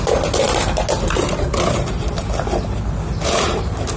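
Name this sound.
plastic bottle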